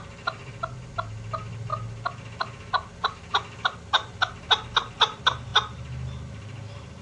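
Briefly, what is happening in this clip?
Female chukar partridge (chakor) calling.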